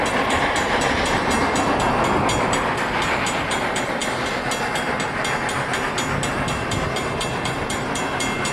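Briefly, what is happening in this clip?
Everett Railroad No. 11, a 2-6-0 steam locomotive, working hard on approach, its exhaust chuffing in a quick, even beat that slowly grows louder.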